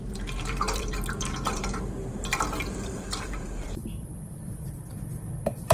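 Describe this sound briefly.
Blended pandan juice dripping and squelching through a mesh strainer into a steel bowl as the wet pulp is squeezed by hand.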